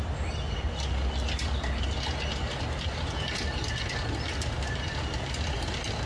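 Light metallic clicks and knocks from hooking a camper trailer's coupler onto a hitch, with one sharper clack near the end, over a steady low rumble.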